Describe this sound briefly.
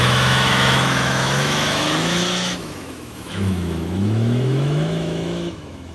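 A 4WD's engine wading through a deep river crossing.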